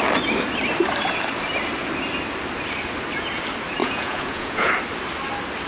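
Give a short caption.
Stones thrown into a still creek pool, splashing a few times.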